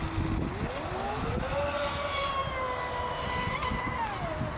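Leopard 4072 brushless electric motor of a fast RC speedboat whining, rising in pitch as the throttle opens about half a second in, holding steady, then dipping briefly near the end and rising again. A low rumble with scattered thumps runs underneath.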